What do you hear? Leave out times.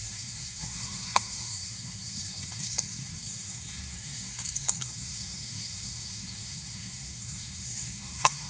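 Forest ambience: a steady high insect drone in two bands over a low steady rumble, broken by a few sharp clicks.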